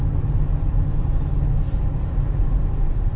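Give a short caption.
Car cabin noise while driving at road speed: a steady low rumble of engine and tyres.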